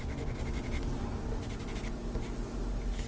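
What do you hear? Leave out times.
Colored pencil scratching across paper in repeated, uneven strokes as blue is layered over a dark blue area.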